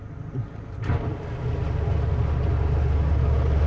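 A motorboat's engine picks up speed after a knock about a second in: a low drone that grows steadily louder.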